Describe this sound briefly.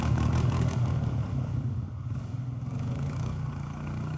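Four-wheeler ATV engine revving hard under load as it spins donuts on a wet concrete floor.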